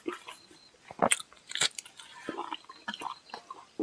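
Close eating sounds: chewing and mouth smacks as rice and curry are eaten by hand, with a few sharper crunches and clicks.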